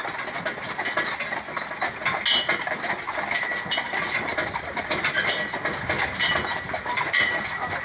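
Horse-drawn carriage rolling along a dirt lane behind a walking two-horse team of a Haflinger and an Appaloosa: a steady rattle and clatter of the wheels and carriage, with hoofbeats and brief high clinks every second or two.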